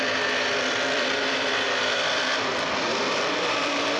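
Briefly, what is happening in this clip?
Pro Mod drag car doing a burnout: the engine is held at high revs with the rear tyres spinning, loud and steady.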